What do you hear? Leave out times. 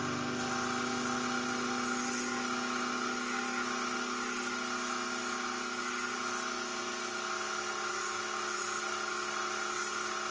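Electric motor of a homemade wood lathe running steadily and spinning a wooden chess rook blank, a steady hum and whine with no cutting heard.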